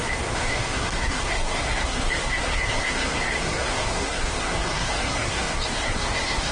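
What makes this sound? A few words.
bird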